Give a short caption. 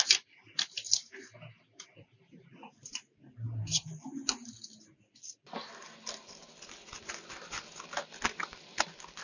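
Paper rustling and crinkling as a fold-out cassette insert and a spiral-bound photobook are handled: scattered sharp crackles.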